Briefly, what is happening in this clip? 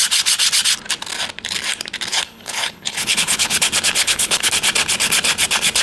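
P120 sandpaper rubbed by hand over a 3D-printed PETG mould part, smoothing its surface.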